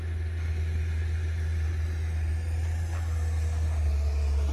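Steady low rumble of a motor vehicle running, with a faint steady whine that shifts slightly in pitch in the second half.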